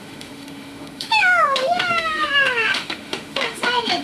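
A long, falling meow-like call about a second in, followed by a few short clicks near the end.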